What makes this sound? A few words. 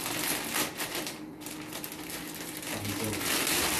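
plastic bag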